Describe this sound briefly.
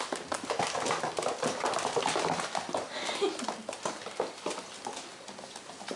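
Weimaraner puppies' claws pattering and scrabbling on a hard floor in several quick bursts of clicks.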